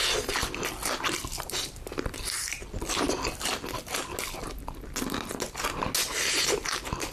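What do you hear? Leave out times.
Close-miked crunching and chewing of crispy fried chicken: repeated bites through the crunchy coating.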